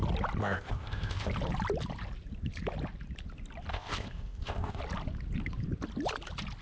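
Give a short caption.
Wind rumbling on the microphone over flowing river water, with many small clicks and splashes throughout.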